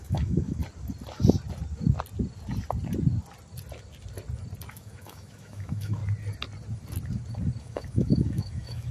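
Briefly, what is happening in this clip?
A black Labrador panting and sniffing close to the microphone, with footsteps on gravel.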